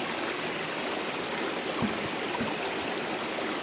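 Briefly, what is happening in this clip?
Shallow rocky stream running over stones: a steady rush of water, with a few brief knocks here and there.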